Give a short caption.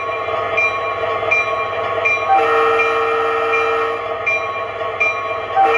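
MTH RailKing SD-45 model diesel locomotive's onboard sound system: steady diesel engine sound.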